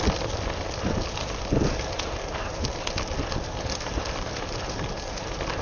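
Wind buffeting the microphone over steady tyre noise from an Eskute Voyager e-bike riding along, with scattered crackles and knocks.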